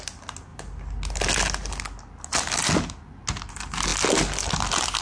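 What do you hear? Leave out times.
Clear plastic packaging crinkling as stationery packs are handled.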